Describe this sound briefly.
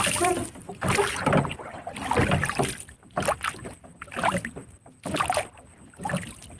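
Water slapping and lapping against the side of a small wooden boat in irregular splashes.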